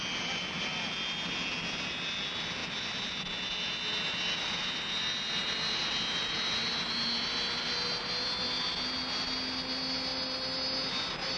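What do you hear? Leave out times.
Lycoming T53 gas-turbine engines of an unlimited hydroplane running up on a trailer firing: a steady loud roar with a whine that climbs slowly in pitch as the turbines spool up.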